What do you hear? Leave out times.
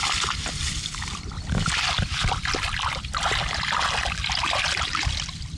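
Hands and bare feet sloshing and splashing in shallow muddy water, in irregular bursts, as the mud is groped through by hand.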